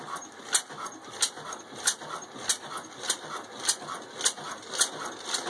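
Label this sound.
diesel engine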